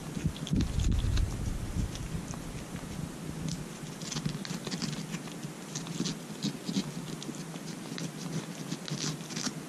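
A kitten licking a lickable cat treat from a squeeze tube and the fingertip holding it: irregular small wet clicks of its tongue and mouth. A couple of low thumps come about half a second in.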